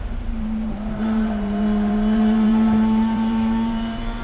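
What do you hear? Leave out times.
Race car engine heard from inside the cockpit, pulling hard with its pitch climbing slowly.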